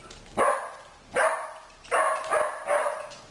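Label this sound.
dog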